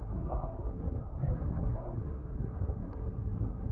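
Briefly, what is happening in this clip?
Wind buffeting the camera microphone, a loud low rumble that rises and falls in gusts.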